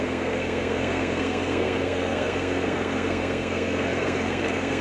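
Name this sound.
engine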